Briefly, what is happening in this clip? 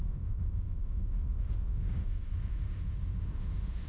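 Steady low road and engine rumble heard inside a Suzuki car's cabin as it drives.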